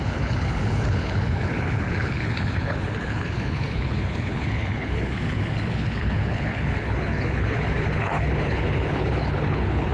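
Steady outdoor background noise with a low rumble, and one brief sharp sound about eight seconds in.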